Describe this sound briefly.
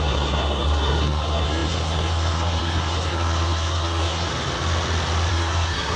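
Diesel tractor engines running hard under heavy load, pulling a loaded sugarcane trolley that is stuck in mud. Steady, deep engine drone.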